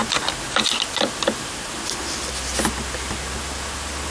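Light metallic clicks and taps of a screwdriver working at the stiff eccentric stud on a Singer 403A's bobbin-case bracket, several close together in the first second and a half, then a few spaced out. The stud won't turn, which the owner puts down to the set screw not being loosened enough.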